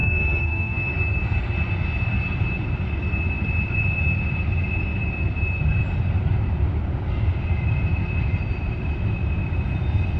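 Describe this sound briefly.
Freight train cars rolling past with a steady low rumble.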